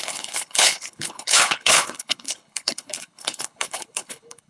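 Foil trading-card pack wrapper torn open and crinkled by hand. Several loud rips and crackles come in the first two seconds, then lighter crackling and clicking as the cards are slid out of the wrapper.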